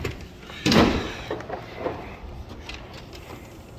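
An exterior door with a lever handle being opened onto a wooden deck. The loudest sound comes about a second in, followed by a few softer knocks.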